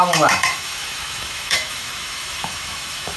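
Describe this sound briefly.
Steel ladle stirring a pot of meat curry.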